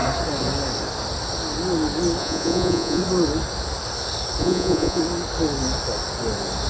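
Steady insect chirring, high-pitched and continuous, with faint indistinct voices in the background.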